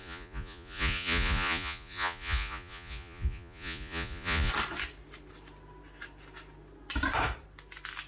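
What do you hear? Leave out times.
A kitchen knife peeling and cutting a red onion on a wooden chopping board.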